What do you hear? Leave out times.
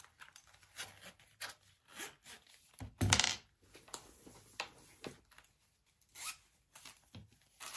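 Small items being handled and packed into a black fabric handbag: rustling of fabric and packaging with scattered clicks and taps, and a few louder knocks as things go in.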